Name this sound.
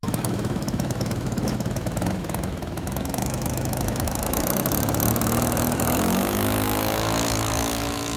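model airplane engine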